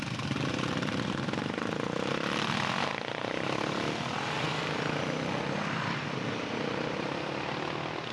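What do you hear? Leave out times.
Motorcycles passing on a road: a loud, steady engine noise that slowly fades.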